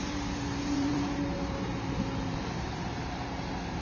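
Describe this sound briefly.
Kobelco hydraulic excavator running steadily under load as its arm lowers and the bucket digs into sand.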